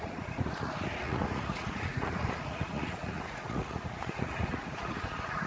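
Wind buffeting a phone's microphone: a steady, uneven rumbling noise with no distinct events.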